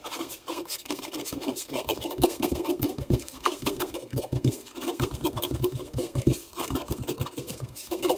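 Ballpoint pen writing block capitals on graph paper: quick, faint scratching strokes, broken by a few short pauses between letters.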